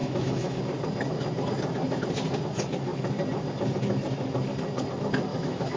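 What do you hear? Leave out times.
Steady hum of a conveyor-belt ball-rolling machine running as it rolls rasgulla dough balls under a felt-covered roller, with a few light clicks.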